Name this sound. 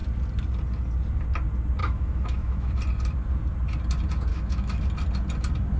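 highway traffic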